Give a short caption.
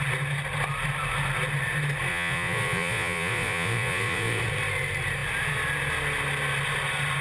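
Dirt modified race car's V8 engine, heard loud from inside the cockpit at racing speed, its pitch rising and falling again and again as the car goes on and off the throttle around the dirt oval.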